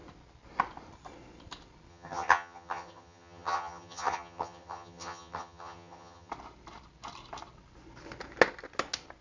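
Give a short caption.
Steel bolts and washers clinking, tapping and scraping against a steel engine-stand mounting bracket as they are picked up and threaded in by hand. The sound is scattered irregular metal clinks, some with a short ring.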